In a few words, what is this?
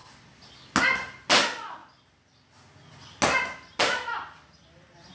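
kick paddle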